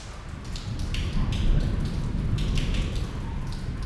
inner yard window, Piazza Cornelia Romana, Trieste, Italy - rain, drops, thunder